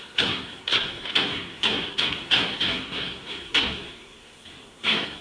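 Sharp plastic clicks and knocks from a toy John Deere ride-on tractor being handled and tapped by a small child, irregular, about two a second, then a pause and one last knock near the end.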